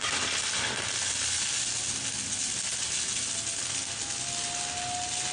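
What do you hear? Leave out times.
Stick welding arc on aluminum plate: two brief crackles as the electrode is struck.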